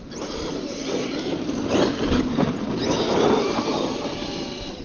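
Traxxas X-Maxx RC monster truck driving hard over grass and dirt: the electric motor whines as it speeds up, and the tyres tear at the ground. The sound swells to its loudest around the middle and eases off near the end.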